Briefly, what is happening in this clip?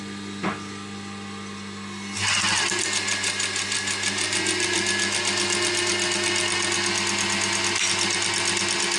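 Yamata FY5565 industrial sewing machine stitching in bursts over a steady motor hum.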